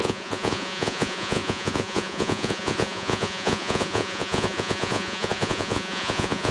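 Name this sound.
fireworks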